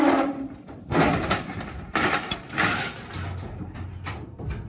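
Knocking and clattering on the aluminium walls and floor of a livestock stock trailer as bulls move about inside it, in several loud bursts over the first three seconds that then die down.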